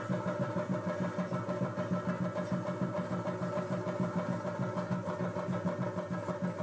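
Chenda drums beaten in a fast, even rhythm, with cymbals clashing and a held tone sounding above them, as they accompany a Theyyam dance.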